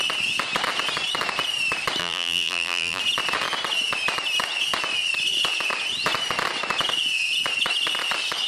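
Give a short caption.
Consumer fireworks going off.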